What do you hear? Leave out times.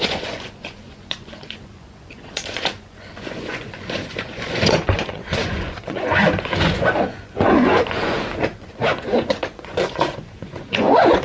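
A hard-shell wheeled suitcase being packed and closed: clothes rustling and shifting, the lid knocking as it is pressed down, and its zip being pulled around the shell in short scraping runs.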